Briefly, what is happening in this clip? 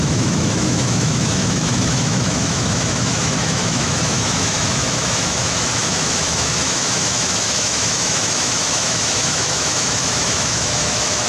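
Heavy rainstorm: a steady rushing hiss of pouring rain in strong gusting wind.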